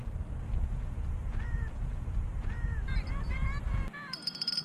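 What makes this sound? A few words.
wind noise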